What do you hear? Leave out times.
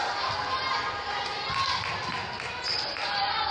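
Indoor volleyball play on a hardwood gym floor: a ball bounced on the floor and struck in a rally, with repeated sharp impacts. Players and spectators call and shout over them, echoing in the large hall.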